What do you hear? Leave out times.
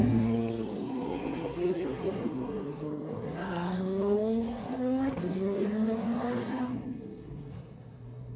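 Sports cars driving off one after another. A Porsche 911 accelerates away.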